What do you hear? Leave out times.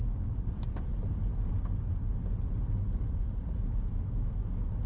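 Steady low rumble of a car's engine and tyres on a wet road, heard from inside the cabin while driving.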